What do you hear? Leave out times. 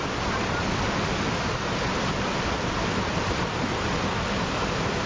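Waterfall tumbling over rock terraces into a pool: a loud, steady rush of water.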